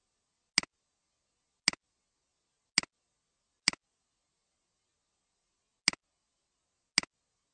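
Computer mouse button clicking six times, about a second apart with a longer gap in the middle, each a sharp click followed right away by a fainter one.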